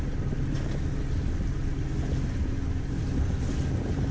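A motorboat's engine running with a steady low drone, under a constant hiss.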